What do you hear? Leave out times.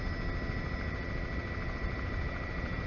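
Bell 206B3 JetRanger helicopter in flight: the steady high whine of its Allison 250 turboshaft over the main rotor's low, continuous rumble.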